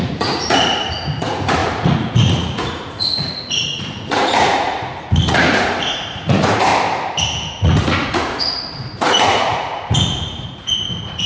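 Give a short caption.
Squash rally.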